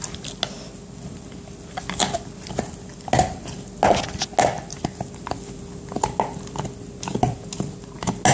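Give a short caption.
Dog gnawing an elk antler chew: irregular clicks and scrapes of teeth on the hard antler, some far louder than others.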